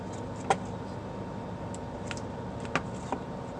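Scattered clicks of a computer mouse and keyboard, a few quick ones with two louder clicks a little under half a second in and about two and a half seconds in, over a faint steady room hum.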